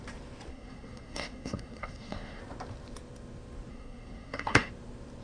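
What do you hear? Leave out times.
Light handling clicks and taps of scissors and washi tape on paper: scissors snipping the tape and being set down.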